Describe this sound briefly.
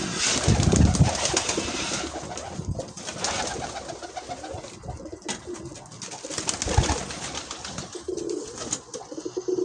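Domestic pigeons cooing, first in a quick run of short rising-and-falling coos and later in slower, separate coos.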